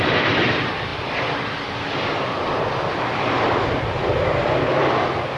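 Embraer E-Jet regional jet's turbofan engines running: a steady rushing jet noise with a faint high whine near the start.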